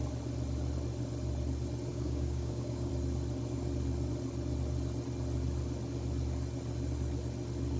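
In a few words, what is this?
machine hum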